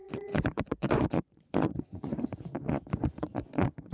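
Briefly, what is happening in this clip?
A long string of knocks, thumps and rubbing from a phone camera being handled, swung about and set down, with a child's wordless vocal sounds among them.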